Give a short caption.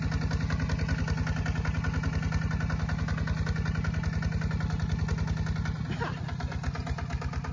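Kubota ZT155 walking tractor's single-cylinder diesel engine running steadily under load while pulling a plow through dry soil.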